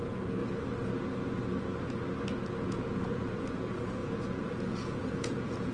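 Steady low machine hum with a few faint light clicks of a diamond painting pen tapping drills onto the canvas.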